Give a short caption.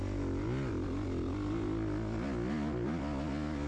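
Off-road racing motorcycle engine running hard as the bike is ridden.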